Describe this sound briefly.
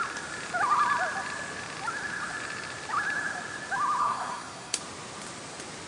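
Common loons calling across the lake.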